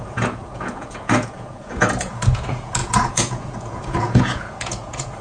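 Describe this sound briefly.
Plastic K'nex rods and connectors clicking and snapping together as they are handled, in irregular sharp clicks.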